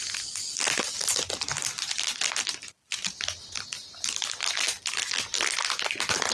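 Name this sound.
plastic packaging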